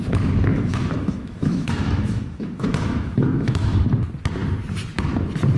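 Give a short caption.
A basketball bouncing and being dribbled on a hard indoor floor: a run of irregular thuds.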